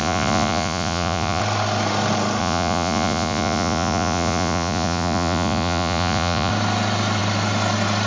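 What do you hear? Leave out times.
Engine of a heavy wood-processing machine running steadily at a constant pitch.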